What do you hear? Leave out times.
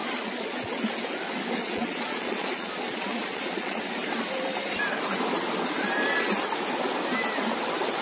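River water rushing steadily past the bank.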